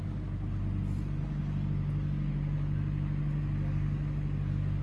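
A steady low mechanical hum that holds one pitch, with no change in level.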